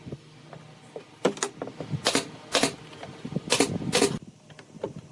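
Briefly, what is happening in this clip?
Brad nailer firing brads into wooden slats and a curved frame: sharp snapping shots, singly, in quick pairs and in short runs, several dozen in all.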